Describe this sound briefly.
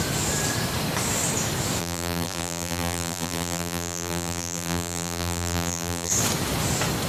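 Several birds calling in the treetops: many short, high chirps scattered throughout over a steady background hiss.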